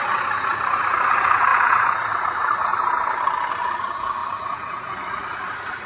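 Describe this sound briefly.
Model Class 37 diesel locomotive's DCC sound decoder playing an English Electric diesel engine sound through its small onboard speaker as it runs past with a train of open wagons.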